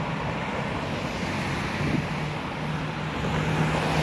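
Road traffic noise: cars driving past on a wide street, a steady rush with a low engine hum that comes up about two seconds in and again near the end.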